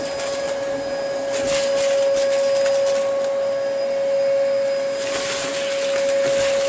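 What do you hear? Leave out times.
Dyson upright vacuum cleaner running steadily with a constant high motor whine, as it is pushed through a mess-test pile of debris on carpet. Several short crackling rattles.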